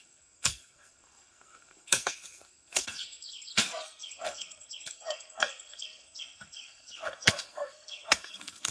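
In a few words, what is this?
knocking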